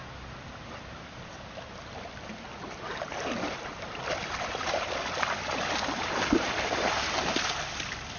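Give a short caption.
Lake water splashing and sloshing as large Newfoundland dogs move through it, louder in two long stretches, with a faint low hum underneath.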